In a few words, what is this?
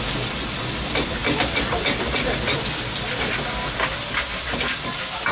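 frying steak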